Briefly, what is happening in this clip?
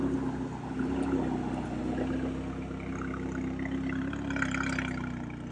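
McLaren twin-turbo V8 idling as the car creeps past at low revs.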